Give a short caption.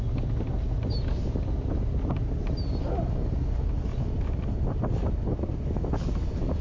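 Wind buffeting a microphone on a moving truck, over the low rumble of the truck driving a rough track, with scattered clicks and knocks and a few short high squeaks.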